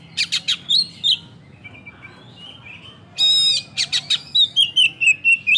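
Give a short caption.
Oriental magpie-robin (kacer) singing loudly and energetically: fast runs of short, high notes mixed with sharper, harsher calls.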